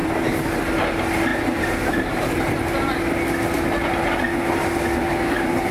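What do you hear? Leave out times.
JR East 115-series electric train running.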